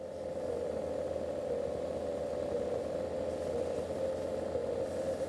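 Small two-stroke petrol engines of fifth-scale RC off-road cars running with a steady buzzing note that wavers only slightly in pitch.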